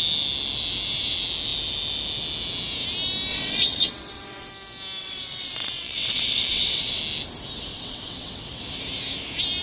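Cicada singing: a high, steady buzz that breaks into rapid pulses around the end, with a short rising sweep about three seconds in.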